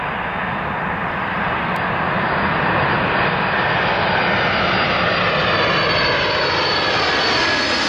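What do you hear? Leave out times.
Jet airliner on final approach, its engines growing steadily louder as it nears.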